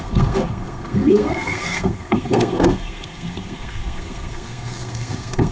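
Gear handling in a plastic fishing kayak as the paddle is set down: knocks and a creaking squeak that rises in pitch, then a sharp knock about two and a half seconds in. After it comes a faint steady whir of a spinning reel being cranked, ending on another knock.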